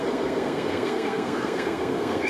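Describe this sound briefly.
Freight trains passing through a station. An SBB Re 420 electric locomotive approaches with its wheels clicking over rail joints.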